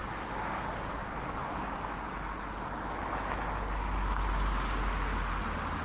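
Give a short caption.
Steady road traffic, cars passing one after another, swelling and fading.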